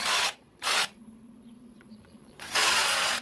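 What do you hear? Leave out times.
Power drill with a socket bit driving in bolts, in three short runs.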